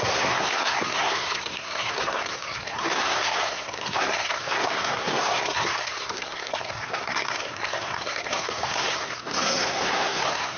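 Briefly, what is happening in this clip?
Pond water splashing and churning as a dense shoal of red tilapia thrashes at the surface.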